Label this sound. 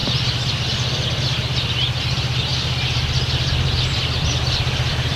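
songbirds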